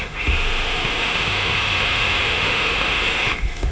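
Steady hiss of a long draw on a Medusa rebuildable tank atomiser fired on an Asmodus Minikin V2 dual-18650 mod, air pulled through the atomiser's airflow over the firing coil, lasting about three seconds and stopping abruptly.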